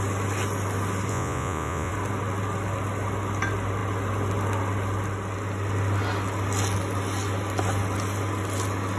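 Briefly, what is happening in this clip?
Thick potato-coconut curry sizzling gently in a kadai as a spatula stirs and scrapes through it.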